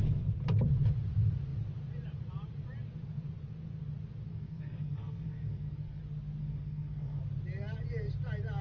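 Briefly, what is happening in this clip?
Volvo EC220 DL excavator's diesel engine running under load.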